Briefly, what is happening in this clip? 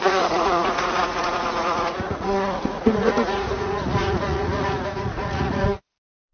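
Flies buzzing, the wingbeat tone wavering up and down in pitch.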